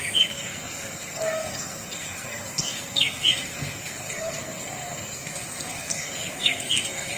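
Birds chirping faintly: pairs of short, falling chirps about every three seconds, with fainter lower whistles in between.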